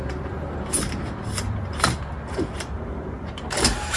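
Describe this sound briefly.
Scattered clicks and knocks as a CAMO DRIVE stand-up screw-driving tool is set against the edge of a cedar deck board.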